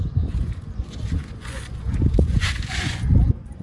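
Clothing and car seat rustling with soft low thumps as a person climbs into a car's driver seat, with two short brushing rustles about halfway and near the end.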